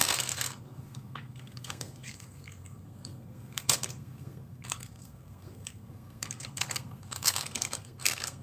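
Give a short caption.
A plastic bag worn as a glove crinkles and rustles as the hands squeeze and roll a soft macaroni mixture into balls.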